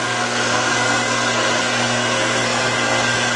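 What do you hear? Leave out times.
Small metal lathe running steadily under power while turning the stem of a cast knob: an even motor and gear-drive hum with a few steady whining tones over the noise of the cut.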